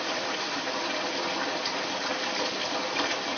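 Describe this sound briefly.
Thin stream of tap water running steadily into a stainless steel sink, with a few faint clicks over it.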